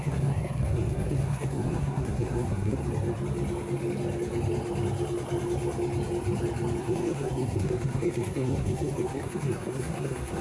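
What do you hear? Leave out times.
Steady machine hum with a constant mid-pitched tone over a low drone, unchanging throughout, from a running motor-driven unit.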